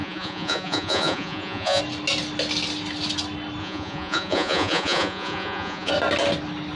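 Spoon clinking and scraping against a bowl and a pressure cooker as washed moong dal is scooped into the cooker. The clinks come in irregular clusters over a steady low hum.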